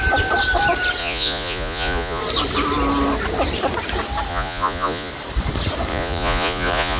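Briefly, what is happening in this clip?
Chickens clucking and calling quietly while pecking at bread.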